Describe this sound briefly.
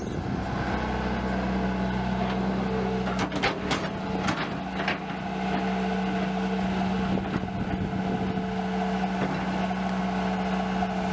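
John Deere 120 excavator's four-cylinder turbo diesel engine running steadily.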